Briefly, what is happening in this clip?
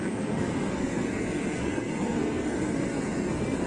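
Electric multiple-unit commuter train approaching and passing close by.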